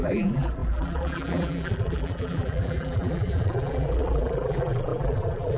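Motorcycle engine running at low speed, a steady low rumble, as the bike moves off slowly over gravel, with brief snatches of voice near the start.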